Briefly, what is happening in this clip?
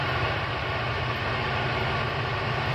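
Lead EMD SD40-2 and SD60M diesel locomotives working under power, their two-stroke engines giving a steady low drone as they approach and pass.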